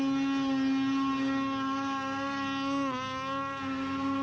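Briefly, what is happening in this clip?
Two-stroke mountain snowmobile engine held at high revs with a steady note.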